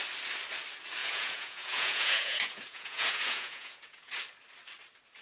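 Rustling handling noise on the phone's microphone in several bursts, with one sharp click about two and a half seconds in.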